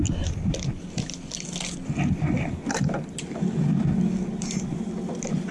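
Scattered light clicks and small knocks of fishing tackle being handled as a lure is brought back in and the rod and reel are readied, with a faint low murmur underneath.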